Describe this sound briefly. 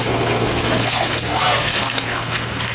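Burning house crackling and hissing, with scattered sharp crackles over a dense steady noise, and a steady low hum underneath.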